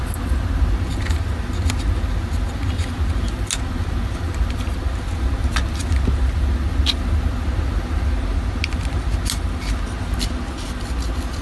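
Scattered light clicks and taps of tools and small parts being handled, with two sharp clicks about three and a half and nine and a half seconds in, over a steady low rumble.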